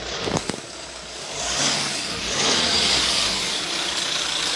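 Volkswagen Transporter T6's 2.0 TDI four-cylinder diesel idling just after start-up, with a couple of sharp knocks about half a second in from the driver's door. From about one and a half seconds in, a steady broad hiss grows over the engine.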